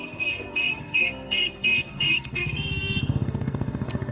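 A vehicle horn beeps about eight times in quick succession. Then, about two and a half seconds in, a motorcycle engine runs close by with a low, buzzing pulse.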